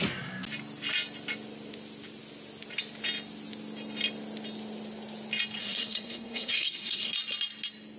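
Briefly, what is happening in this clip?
A cordless screw gun whines as it drives a screw into ceiling plasterboard.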